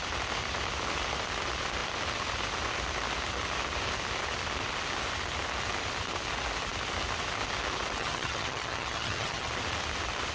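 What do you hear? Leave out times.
Steady rain falling, an even hiss.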